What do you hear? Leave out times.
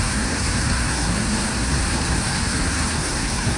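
Fountain water jets, a tall central spout and a ring of smaller ones, splashing steadily into the basin as a constant rushing hiss, with road traffic underneath.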